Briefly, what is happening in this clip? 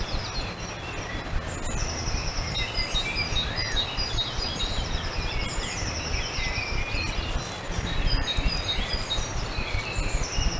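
Several birds singing in a dawn chorus.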